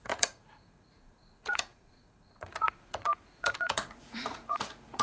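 Keys being pressed on a desk telephone's keypad: a click and a short touch-tone beep for each key, about eight in uneven rhythm, just after the dial tone cuts off.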